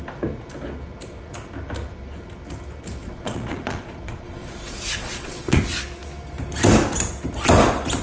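Metal espresso tools, a tamper and a stainless portafilter, being handled on a stone countertop: light clicks and scrapes, then three sharp knocks about five and a half, six and a half and seven and a half seconds in, the last two the loudest.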